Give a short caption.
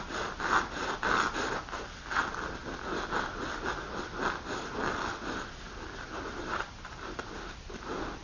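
Long natural fingernails scratching across a black leather-covered pad.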